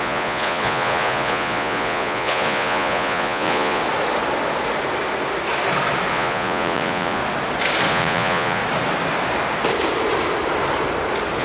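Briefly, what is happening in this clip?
Water splashing steadily as a swimmer strokes through a pool.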